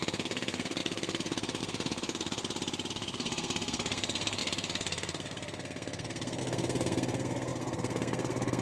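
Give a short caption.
Outrigger fishing boat's inboard engine running steadily under way, a fast even knocking beat.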